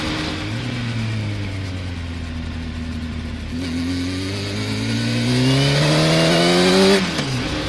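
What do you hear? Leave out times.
Sport motorcycle engine and exhaust heard from a camera mounted on the bike.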